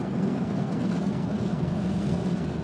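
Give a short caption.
Steady road and engine noise inside a car's cabin while cruising on a highway, with a constant low hum.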